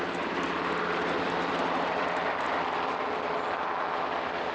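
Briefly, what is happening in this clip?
US Coast Guard MH-60T Jayhawk helicopter hovering low, its main rotor and twin turboshaft engines making a steady drone.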